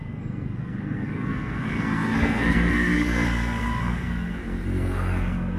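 Street traffic: a motor vehicle's engine passing close by on the road, growing louder to a peak about two to three seconds in and then fading.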